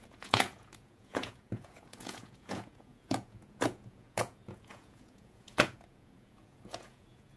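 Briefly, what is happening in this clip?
Hands squeezing and kneading white fluffy shaving-foam slime, making irregular sharp crackles and pops as air pockets burst.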